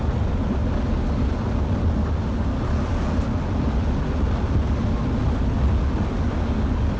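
Scania K360 IB coach heard from inside its front cabin while cruising at highway speed: a steady low rumble of engine and tyre/road noise.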